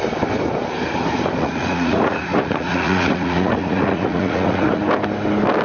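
DHC-6 Twin Otter's two turboprop engines and propellers running as the aircraft rolls along the runway: a steady propeller drone, with low steady tones coming in about halfway through.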